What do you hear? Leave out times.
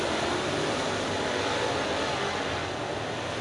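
Dirt late model race cars racing on a dirt oval: a steady, loud din of several V8 engines at full throttle, with cars passing close by.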